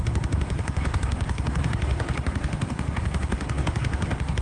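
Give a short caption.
Kubota ZT 155 DI walking tractor's single-cylinder diesel running hard with a rapid, even exhaust chug, working under load as its iron cage wheels churn in deep mud.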